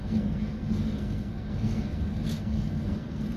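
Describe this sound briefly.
ABB UBp electric multiple unit running along the track: a steady low rumble of wheels and running gear.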